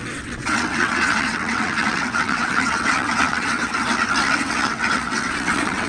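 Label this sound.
duck flock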